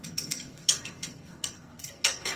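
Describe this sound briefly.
Hand tool clicking and tapping against the steel pipes of a greenhouse frame.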